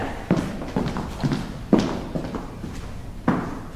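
A quiet hall with a few faint knocks of footsteps on the wooden stage floor, roughly one every second and a half.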